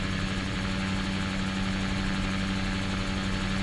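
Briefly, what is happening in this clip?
Gyroplane engine and pusher propeller running steadily in low flight, a constant drone with a steady hum, heard from the cockpit.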